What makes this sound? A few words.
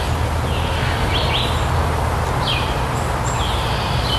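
bird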